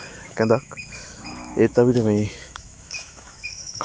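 A person speaking in a few short phrases with pauses between them, over a faint high chirring of insects.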